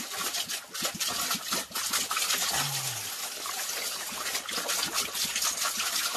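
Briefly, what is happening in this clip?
Water trickling and splashing steadily.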